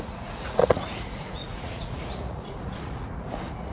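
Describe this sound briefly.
Small birds singing: quick trills of evenly repeated high notes and short chirps, over a steady low rumble.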